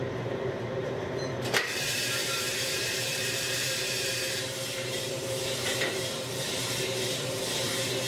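Small drum coffee roaster running with a steady hum. About one and a half seconds in, a click as the hopper gate is opened, then a steady rushing rattle of coffee beans pouring into and tumbling in the turning drum.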